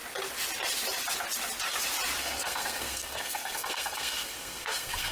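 Hands working a soft, risen dough on a floured wooden board: faint rustling and patting with a few light clicks.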